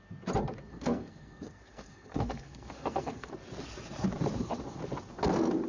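Someone getting into a car: sharp knocks and thumps from the car door and the driver settling into the seat, with rustling and handling in between. Two knocks come close together about half a second in, and the heaviest thump comes near the end.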